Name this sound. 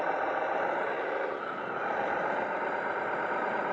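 RC truck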